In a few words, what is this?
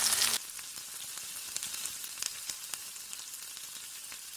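frying food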